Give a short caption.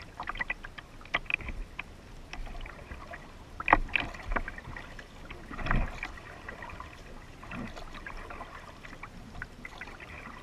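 Kayak paddling: a double-bladed paddle dipping and splashing in lake water beside the hull, in an irregular run of strokes and water noise. A few sharp knocks stand out.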